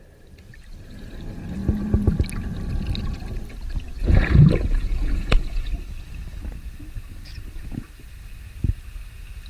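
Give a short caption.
Underwater sound picked up by a spearfisher's camera in freshwater.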